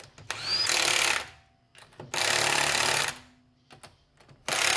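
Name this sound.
impact wrench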